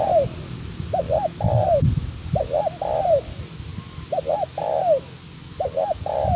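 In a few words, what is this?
dove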